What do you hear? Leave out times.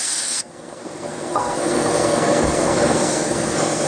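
Central Pneumatic gravity-feed sandblast gun blowing compressed air in a series of long hissing blasts, broken by short pauses as the trigger is released. The gun is not drawing sand out of the box.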